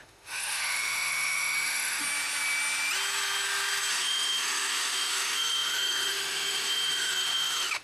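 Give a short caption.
Ryobi cordless drill spinning a foam polishing pad on a boat hull.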